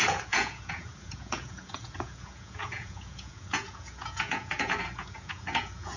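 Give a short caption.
American Eskimo dog eating from a stainless steel bowl: irregular clinks against the metal and chewing.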